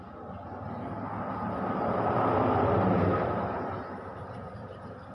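A passing vehicle: a broad rumbling noise that swells, is loudest about two and a half seconds in, then fades away.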